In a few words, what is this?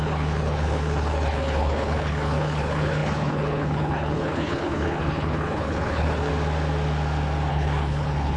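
skid-steer loader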